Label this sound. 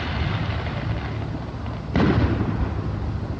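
fireworks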